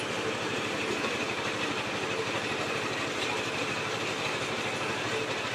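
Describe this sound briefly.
Engine-driven brick-crushing machine running steadily while bricks are fed in and crushed. A few sharp clicks stand out over the steady machine noise.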